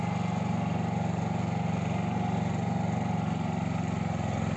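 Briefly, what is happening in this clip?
Homemade articulated four-wheel-drive mini tractor's engine running steadily as the tractor drives across snow.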